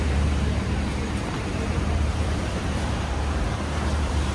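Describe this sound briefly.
Steady urban traffic noise: a constant low hum over an even wash of street sound.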